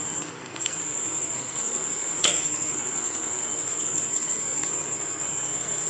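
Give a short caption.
A cricket trilling steadily at a high pitch.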